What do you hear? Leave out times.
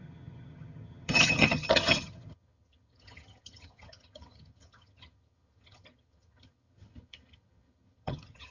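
A drink being made in a glass. A steady hum opens it.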